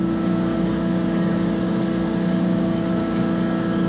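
Cazeneuve HB725 engine lathe running under power with its chuck spinning. It gives a steady hum with several fixed tones that hold at one pitch throughout.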